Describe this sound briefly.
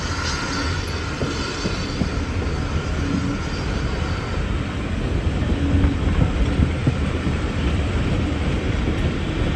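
Inside a passenger carriage of a steam-hauled train rounding a curve.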